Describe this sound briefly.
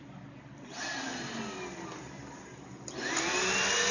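Vacuum cleaner motor.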